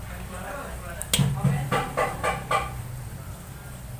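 A bird calling in a quick run of about five loud calls, starting sharply about one and a half seconds in and stopping about a second and a half later, over a steady low background hum.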